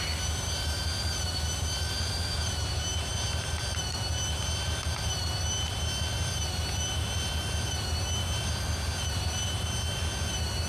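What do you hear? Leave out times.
Engine idling steadily: an even low rumble with a faint high whine.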